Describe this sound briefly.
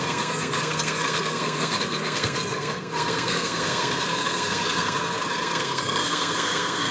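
Diesel heavy earthmoving machinery running steadily, with a high metallic squeal over the engine and a few short knocks.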